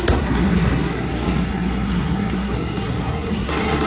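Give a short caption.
A vehicle engine running steadily at low speed.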